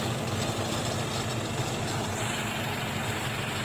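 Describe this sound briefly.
Engine-driven portable rice thresher running steadily under load, its drum threshing rice stalks and blowing the straw out. The sound goes on without a break.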